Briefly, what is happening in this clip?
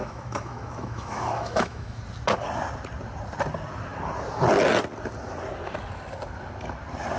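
Skateboard wheels rolling around a concrete pool.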